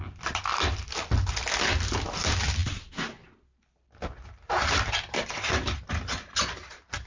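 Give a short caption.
Trading card pack wrapper being torn open and crinkled by hand, in two stretches of crackling with a short pause between.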